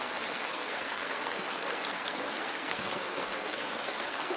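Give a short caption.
Steady rush of running water from a mountain stream.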